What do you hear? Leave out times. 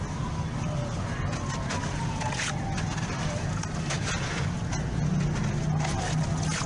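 A hand-sized ball of dried sand-cement being crushed and crumbled by hand into wet sand in a tub: gritty crunching with a few sharp cracks.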